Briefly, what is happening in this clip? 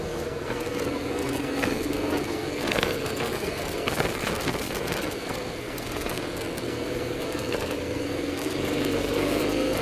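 BMW motorcycle engine running while riding through town, heard from the rider's position, with road and wind noise. Its pitch shifts as the bike speeds up and slows in traffic.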